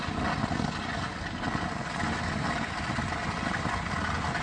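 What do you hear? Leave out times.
A sustained high-voltage electric arc between an electric train's roof and its overhead line, a loud, continuous buzzing crackle that swells and fades. This is a short-circuit fault.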